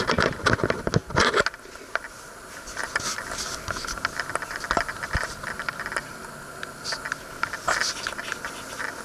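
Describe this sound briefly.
Metal spoon knocking and scraping against a stainless steel pot as food is spooned out: a series of sharp metallic clinks, several ringing briefly.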